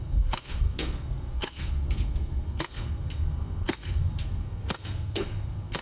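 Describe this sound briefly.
KWA MP7 gas-blowback airsoft submachine gun running on propane and firing semi-automatic.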